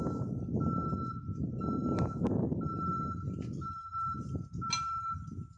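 Vehicle reversing alarm beeping steadily, about once a second, in long beeps with short gaps, over a low rumble of street noise. The beeping stops just before five and a half seconds in, and a single shorter, higher beep follows.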